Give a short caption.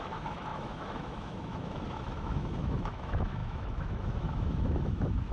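Wind buffeting the microphone of a camera skiing downhill, over the hiss of skis sliding on groomed snow.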